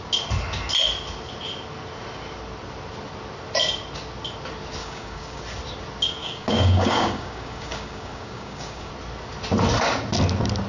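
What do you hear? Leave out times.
Scattered kitchen clatter.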